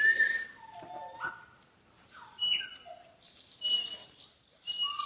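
A series of clear whistled notes and short pitch glides, about one a second, ending in a longer held note.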